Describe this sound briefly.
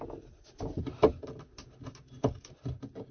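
A wood chisel paring and scraping out the rounded corner of a router-cut groove in a white pine 2x4, squaring it to 90 degrees.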